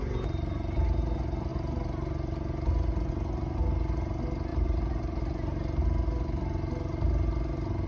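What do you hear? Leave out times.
Motorboat engine running steadily under way, a constant hum with irregular low thumps.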